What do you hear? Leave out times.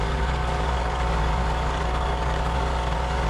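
Gas engine of a 32-ton log splitter running steadily, driving its hydraulic pump as the ram splits a large round of firewood.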